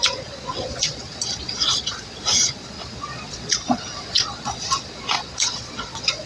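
Close-up eating sounds: chewing with soft wet mouth clicks, and fingers mixing rice on a steel plate. The clicks come at irregular intervals, about one or two a second.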